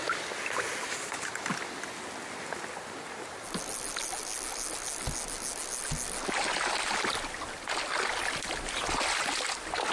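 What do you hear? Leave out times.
Mountain stream water splashing and gurgling, with scattered small clicks and knocks.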